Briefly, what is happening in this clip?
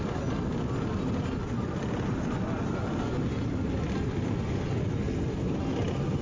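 Steady engine and road noise heard from inside a moving bus, a dense low rumble that holds level throughout.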